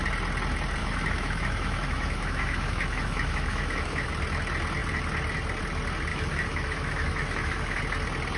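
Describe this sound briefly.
Steady mechanical drone with a faint, constant high whine above it, holding an even level with no breaks.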